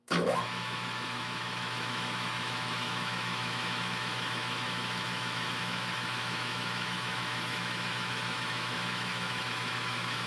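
Metal lathe motor starting up with a quick rising whine, then running steadily at speed while a parting-off blade cuts a small bushing from the spinning stock, and spinning down near the end.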